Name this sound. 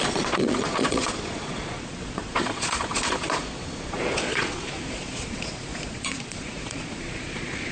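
steam iron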